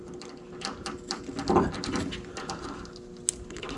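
Small clicks and rustles of fingers pushing a blue insulated spade terminal into a blue T-tap wire connector and handling the wires, with a louder soft bump a little under two seconds in. A faint steady hum sits underneath.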